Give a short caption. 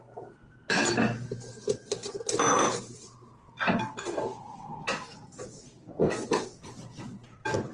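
Dishes and utensils clattering on a kitchen counter: several sharp knocks and clinks.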